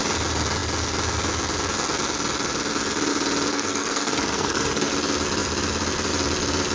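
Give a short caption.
Enjomor single-cylinder hit-and-miss model engine running fast with a rapid, steady firing chatter. Its governor is not yet working, so it keeps firing instead of hitting and missing.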